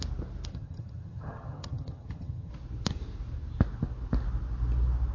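Pen and hand working on a sheet of drawing paper: scattered light clicks and taps, with a brief soft scratch about a second in, over a low rumble.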